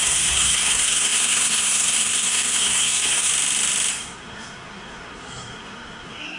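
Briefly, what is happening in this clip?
HIEMT electromagnetic body-sculpting machine running.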